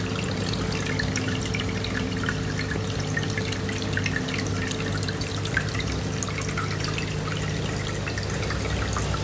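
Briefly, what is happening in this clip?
Small aquarium bubbling: a steady stream of air bubbles rising and popping with trickling, dripping water, over a steady low hum.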